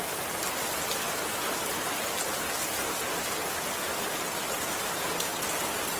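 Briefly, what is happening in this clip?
Steady rain falling: an even, unbroken hiss of many small drops.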